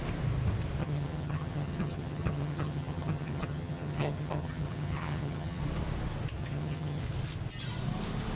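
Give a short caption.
A steady low mechanical hum with scattered sharp clicks and clinks.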